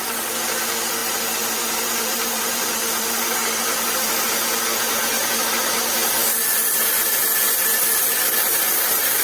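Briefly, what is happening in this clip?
A 1-inch by 30-inch benchtop belt sander starts up and runs with a steady motor hum.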